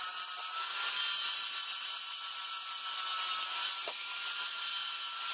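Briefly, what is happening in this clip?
Electric angle grinder with an abrasive disc grinding rust off a steel hatchet head: a steady high whine with a harsh hiss, the pitch wavering as the disc is pressed against the metal.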